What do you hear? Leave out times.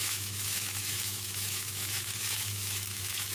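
Egg fried rice sizzling in a hot pan with soy sauce just stirred through. It is being stirred, with a few faint clicks and scrapes of the utensil against the pan, over a steady low hum.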